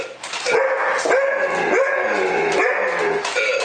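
Six-month-old Alaskan malamute vocalizing: a run of pitched, wavering calls that rise and fall every fraction of a second, starting suddenly and pausing briefly near the end.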